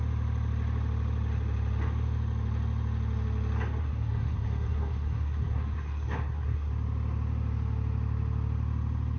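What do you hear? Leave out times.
Skid loader engine running steadily at a constant speed, with a few light clicks over it.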